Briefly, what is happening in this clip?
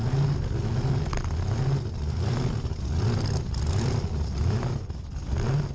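Drag car's engine heard onboard, idling loud and lumpy with choppy throttle blips as the car rolls.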